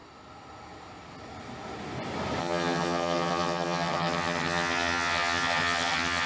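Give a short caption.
Intermodal freight train hauled by two FS E.405 electric locomotives passing at speed.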